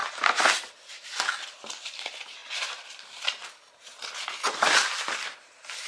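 Paper packaging rustling and crinkling in irregular bursts as a card envelope is opened and a folded paper insert is drawn out of it.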